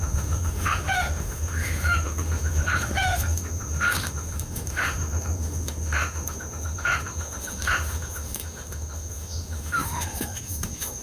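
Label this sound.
chicken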